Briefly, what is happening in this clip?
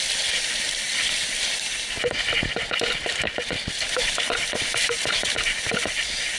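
Electric mountain bike clattering over a rough, stony trail at speed: a dense, irregular run of knocks and rattles from tyres, chain and frame over a steady hiss.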